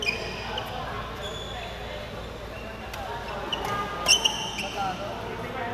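Badminton shoes squeaking on a wooden indoor court in several short high squeals, the loudest a little past halfway, mixed with sharp clicks of rackets hitting shuttlecocks and the chatter of players.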